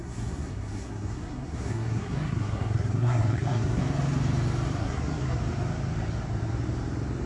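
Low engine rumble of a passing motor vehicle, building from about one and a half seconds in, loudest around the middle, then easing off.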